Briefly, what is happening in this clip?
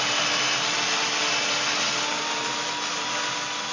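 Electric drill in a drill stand spinning a sanding drum, with a steady motor whine.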